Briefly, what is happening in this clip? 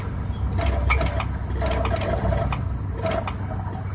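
On a 1999 Chevrolet Suburban, short bursts of a whir start and stop several times over a steady low hum, with light clicks: the fuel pump and other parts clicking and turning on as the oil-soaked crankshaft-sensor wiring is moved. The intermittent crank-sensor connection behind the cutting out and stalling is being worked.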